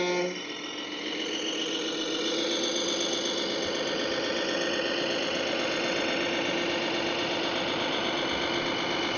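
A truck horn sounds for about a second at the start, then a steady engine drone runs on, both from a radio-controlled MAN TGX model semi-truck.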